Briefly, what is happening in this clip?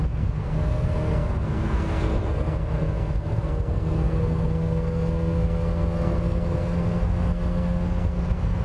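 Mk1 Mazda MX-5's four-cylinder engine driven hard on track.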